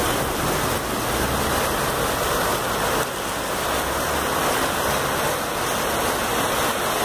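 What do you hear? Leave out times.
Heavy rain mixed with light hail falling on a street, pavement and parked cars: a steady, dense hiss.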